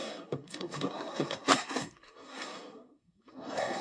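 Rustling and a few light clicks from cardboard medicine boxes and tablet blister packs being handled, with a short quiet pause about three seconds in.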